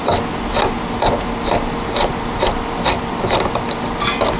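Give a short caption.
Screwdriver turning screws out of a finned metal heatsink: irregular small metallic clicks and scrapes, a dozen or more scattered through.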